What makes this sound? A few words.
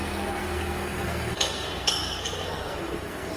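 car engine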